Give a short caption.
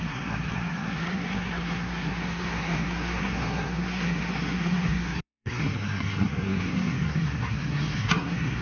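Diesel engine of earthmoving machinery running steadily.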